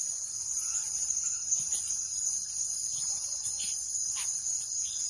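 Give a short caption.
Steady, high-pitched chorus of night insects.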